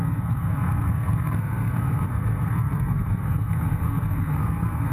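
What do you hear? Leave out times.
Steady, loud rumble of wind buffeting the microphone of a camera on a moving bicycle, with the sound of car traffic on the road.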